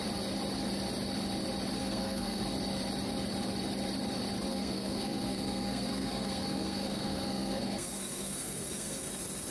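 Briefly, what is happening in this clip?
CNC vertical lathe cutting a high-tensile brass ring: steady cutting noise with brass chips spraying off the tool and a coolant jet, over a steady machine hum.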